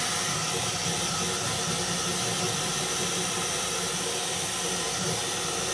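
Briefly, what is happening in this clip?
Handheld hair dryer running steadily on freshly painted wood to dry it: a constant rush of air with a faint steady motor hum.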